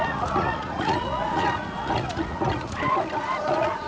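Many voices calling out and chanting over one another, with scattered sharp knocks among them.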